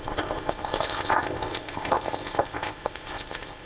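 Automotive wiring harness being handled on a wooden workbench: wires rustling and plastic connectors clicking, with a sharper click about a second in and a few lighter ones after.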